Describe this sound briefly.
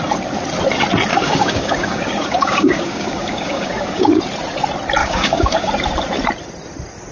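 Water trickling and splashing over wet rocks and leaves, with scattered drips and sharper splashes.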